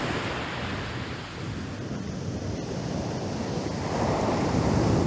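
North Sea surf washing on a sandy beach, with wind buffeting the microphone; the noise swells louder about three and a half seconds in and eases near the end.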